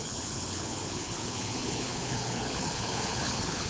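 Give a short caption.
City buses running past at close range: a Volvo hybrid bus pulls away through the crossing.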